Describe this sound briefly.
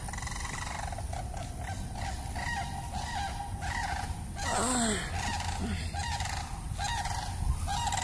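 Large birds honking.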